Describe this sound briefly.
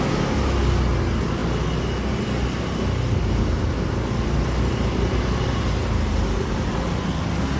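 Motor scooter ridden slowly along a street: steady engine and road noise, heaviest in the low end, with other scooters running close ahead.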